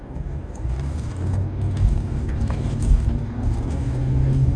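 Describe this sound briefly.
Car cabin noise while driving on a wet road: a steady low rumble of engine and tyres.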